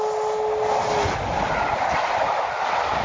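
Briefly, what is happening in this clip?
Diesel-hauled charter train approaching and growing louder.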